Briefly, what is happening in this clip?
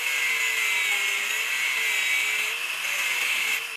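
Angle grinder with a thin disc grinding into a steel rebar held in a vise, a steady whine that dips and wavers as the disc bites the metal.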